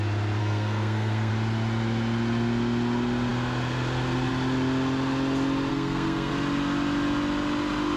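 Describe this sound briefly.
Smart fortwo's small three-cylinder engine held at full throttle in a dyno pull, its pitch climbing slowly and steadily.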